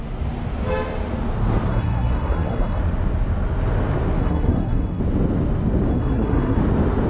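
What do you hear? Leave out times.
Car horn toots.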